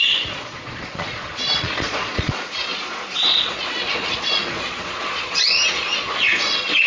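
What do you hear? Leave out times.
Zebra finches in a cage calling: many short, high calls, repeated and overlapping, with bursts of wing fluttering.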